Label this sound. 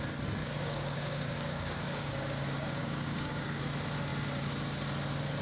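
line striper engine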